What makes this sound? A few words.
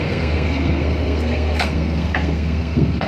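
hand tools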